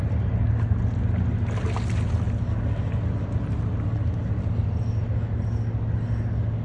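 Car ferry's engines humming low and steady as the vessel passes, with a brief hiss about one and a half seconds in.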